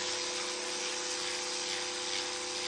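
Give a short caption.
Pressure washer running: a steady pump-motor hum under the hiss of the water jet spraying onto the fabric and concrete.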